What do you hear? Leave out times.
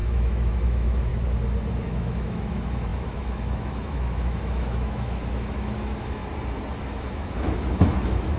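Steady low hum and rumble inside a railway passenger coach of the SL Hitoyoshi steam train.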